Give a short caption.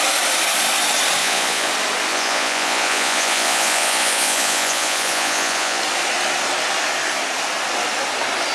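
Road traffic going by, over a steady rushing noise.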